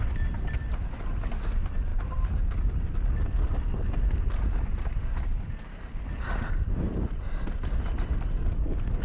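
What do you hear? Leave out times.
Mountain bike descending a rocky trail, heard from a GoPro on the rider.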